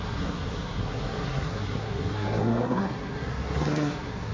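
Street traffic: a steady low engine rumble, with a motor vehicle passing close and getting louder about halfway through, its engine note shifting in pitch, then a second brief swell about four seconds in.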